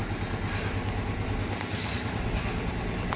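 A steady low mechanical hum, an engine or motor running, with a couple of faint clicks.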